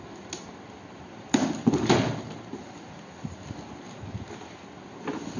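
Large cardboard box being handled on a hard floor: a cluster of knocks and scraping about one and a half seconds in as the box is laid down flat, then softer knocks and rustling near the end as it is turned over.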